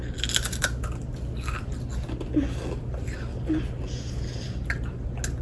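A Ruffles potato chip being crunched and chewed: faint, irregular crisp crackles.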